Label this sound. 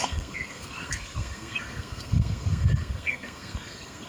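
bird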